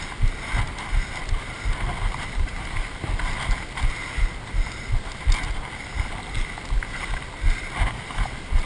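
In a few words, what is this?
footsteps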